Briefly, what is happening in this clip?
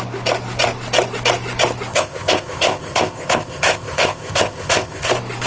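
Chef's knife slicing green bell pepper on a cutting board.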